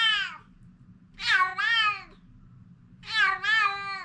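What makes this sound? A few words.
cat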